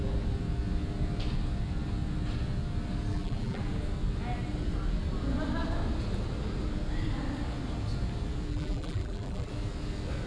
Madrid, CaixaForum - lights over ticket office
(binaural) walking around one of the floors. the space is filled with sound of buzzing fluorescent lamps. very dense grid of imposing buzz. there is no place on the floor where you can escape it. wonder if the employees notice it and if it bothers them.